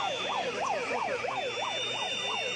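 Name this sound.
siren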